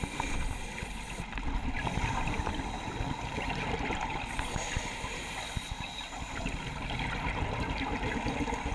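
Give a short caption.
Scuba diver's breathing heard underwater through the camera: exhaled bubbles from the regulator gurgle past in bursts.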